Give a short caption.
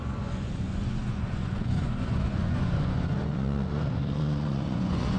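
Several sport motorcycles passing one after another, engines revving hard with pitch sliding up and down as they go by and change gear.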